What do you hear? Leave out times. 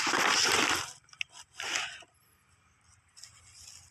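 Dry bamboo sheath crackling and crinkling as it is handled and laid onto leafy brush.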